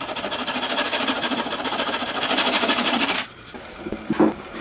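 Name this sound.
hand saw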